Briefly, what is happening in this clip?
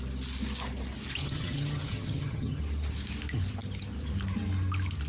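Hands sweeping and splashing through shallow water, with scattered drips and small splashes, over a low steady rumble.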